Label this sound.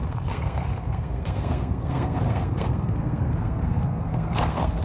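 footsteps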